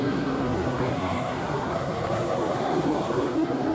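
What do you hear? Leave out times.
Road traffic dominated by heavy diesel trucks passing, their engines running with a steady low drone.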